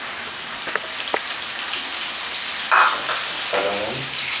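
Chopped onions and leek sizzling in hot vegetable oil in a frying pan. There are two small clicks about a second in, and a sharp, louder hiss about three seconds in.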